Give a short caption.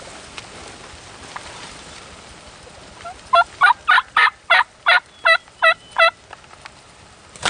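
Wild turkey yelping.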